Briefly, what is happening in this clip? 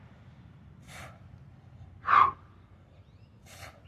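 A man's forceful breathing while pressing a pair of kettlebells bottoms-up.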